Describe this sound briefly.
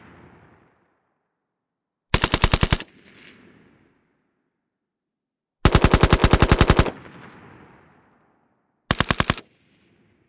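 FN FAL 7.62×51mm NATO battle rifle firing on full automatic.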